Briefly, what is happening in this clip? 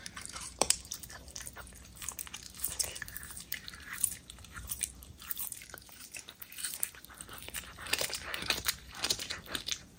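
Serval chewing a raw chicken wing held in a hand, with irregular sharp crunches as it bites through the meat and bone.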